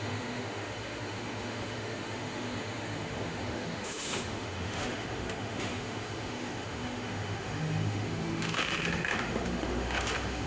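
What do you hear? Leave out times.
Nylon cable ties being pulled tight around a refrigeration compressor's run capacitor and control box.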